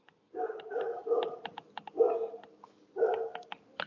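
Sharp stylus clicks and taps on a tablet's glass screen during handwriting, over a run of about six short bark-like bursts.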